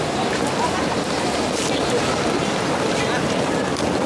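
Steady outdoor background noise: wind on the microphone and a babble of indistinct voices, with a short sharp crack about two seconds in.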